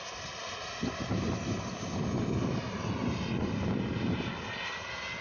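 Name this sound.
model jet turbine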